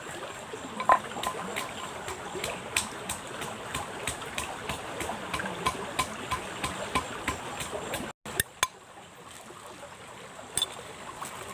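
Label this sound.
mortar and pestle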